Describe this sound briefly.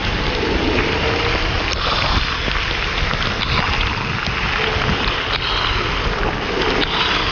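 Wind buffeting the microphone and tyres hissing over a rain-soaked road as an electric scooter is ridden through the rain.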